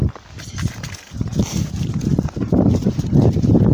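A dog snuffling and rooting with its nose down in the snow, in irregular short bursts of breathy noise and rustling.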